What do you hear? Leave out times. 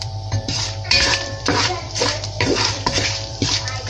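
Whole spices sizzling in hot ghee in a non-stick pot, with a steady hiss and a steady hum underneath.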